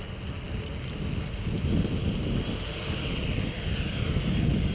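Wind buffeting the microphone in an irregular low rumble, with the quadcopter's electric motors and propellers whirring faintly above it as it hovers just off the ground.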